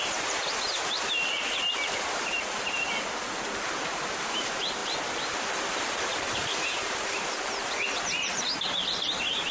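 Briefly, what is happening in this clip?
Birds chirping and trilling over a steady outdoor hiss.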